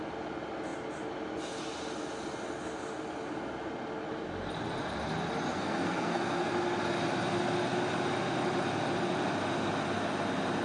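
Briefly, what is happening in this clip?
Northern diesel multiple unit pulling away from the platform: its engines run steadily.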